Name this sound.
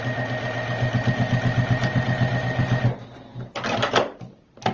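sewing machine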